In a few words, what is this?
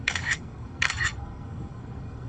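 cat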